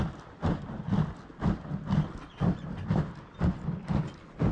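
Animal-skin churn swung back and forth on a wooden tripod, the dairy inside sloshing and thudding with each swing in an even rhythm of about two strokes a second. This is hand-churning buttermilk to separate out the butter.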